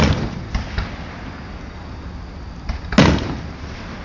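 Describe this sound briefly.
Aerial fireworks shells bursting.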